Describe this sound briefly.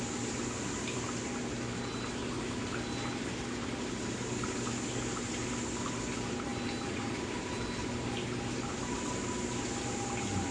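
Large aquarium's air stones bubbling and water splashing steadily, over a low steady hum.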